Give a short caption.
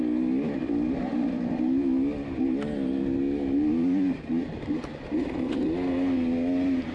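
Dirt bike engine running under constantly changing throttle, its pitch rising and falling again and again as it is ridden.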